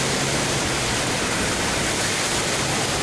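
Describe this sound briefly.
Vehicles driving through deep floodwater in heavy rain: a steady rushing noise of downpour and tyres throwing up spray.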